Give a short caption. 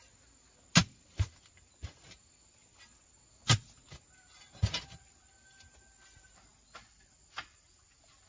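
Steady high-pitched insect drone, like crickets or cicadas.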